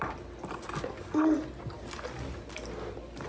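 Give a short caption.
Close-miked chewing and wet mouth sounds of people eating sushi and seaweed salad, broken by a few short sharp clicks and taps.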